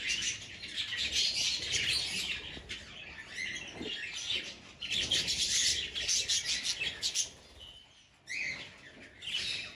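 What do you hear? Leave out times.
A flock of budgerigars chattering: many rapid, overlapping chirps and warbles.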